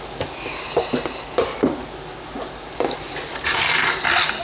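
Handling noise: a few light clicks and knocks, then a short rubbing scrape in two pulses near the end.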